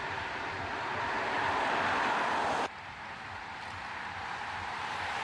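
Steady rushing tyre noise from a lead car and a pack of road bicycles coming toward the microphone, growing louder. It cuts off abruptly about three seconds in, then the rush of a large group of road cyclists rises again as they come close.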